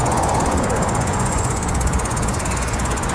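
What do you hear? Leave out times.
Mountain bike with 2.6-inch tyres rolling along a path, heard from its handlebar camera: a steady rumble of tyres and wind on the microphone, with fast, even ticking throughout.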